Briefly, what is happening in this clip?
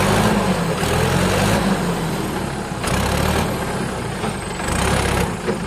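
Mahindra 595 tractor's diesel engine working hard as the tractor pushes through deep paddy-field mud, revving up and dropping back several times.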